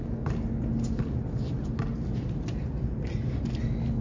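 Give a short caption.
A basketball bouncing a few separate times on a hard outdoor court, each bounce a short knock, over a steady low hum.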